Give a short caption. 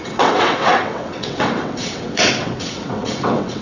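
Hand tools and metal parts knocking, clicking and scraping in an irregular run while an engine is worked onto its mount.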